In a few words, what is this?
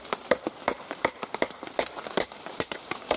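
batoning knife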